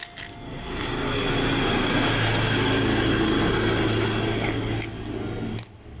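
A loud motor-like rushing noise with a steady low hum swells to a peak about three seconds in, then drops away sharply near the end. A few light clicks of congklak seeds dropping into the plastic board sound through it.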